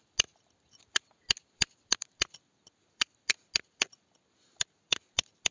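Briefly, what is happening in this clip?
A hand tool striking and chipping at rock.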